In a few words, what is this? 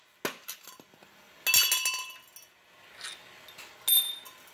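hammer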